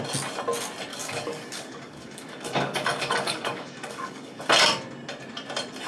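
Hand tools and metal engine parts clinking and scraping as a small tiller engine is being taken apart: a run of uneven light clicks, with one louder clank about four and a half seconds in.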